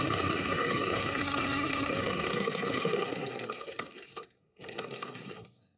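Domestic sewing machine stitching steadily at speed through cotton fabric. It slows and stops about three and a half seconds in, followed by a few faint light handling sounds.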